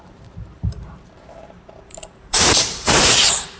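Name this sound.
compressed air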